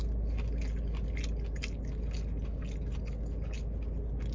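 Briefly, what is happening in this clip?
Close-up chewing of a lemon pepper boneless chicken wing: a continuous run of small, wet mouth clicks and crunches over a steady low hum.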